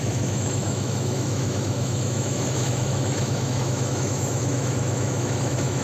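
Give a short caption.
Diesel-electric locomotive engine running steadily under heavy load as the train climbs a steep mountain grade, heard from on board the locomotive. It is a loud, even, deep drone with no change in pitch.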